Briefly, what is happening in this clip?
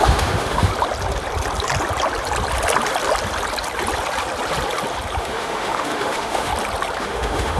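Small waves lapping and gurgling against shoreline rocks, a steady wash of water, with a few brief low rumbles.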